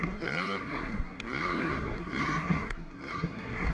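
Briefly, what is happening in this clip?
Motocross dirt bike engine revving up and down as it is ridden hard around a dirt track, heard close up from the bike itself.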